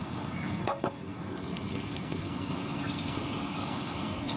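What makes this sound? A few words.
ambience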